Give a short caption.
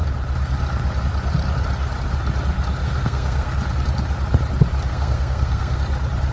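Heavy machinery engine running steadily with an even low throb and a faint steady whine above it, as the recovery rig works to winch out a mired excavator.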